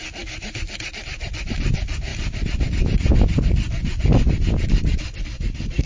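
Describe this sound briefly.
Curved hand pruning saw cutting through the woody trunk of an old grapevine with fast back-and-forth strokes.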